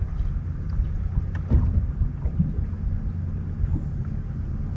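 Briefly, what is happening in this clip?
Low, steady rumble and hum of a bass boat on the water, with scattered light ticks and knocks.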